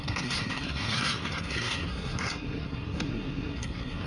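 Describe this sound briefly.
A metal fork clinking and scraping against a ceramic plate.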